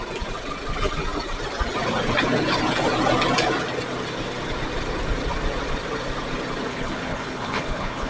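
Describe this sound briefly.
Loaded ATX RS 500 prowler sled being pushed along the floor, its runners scraping and rumbling.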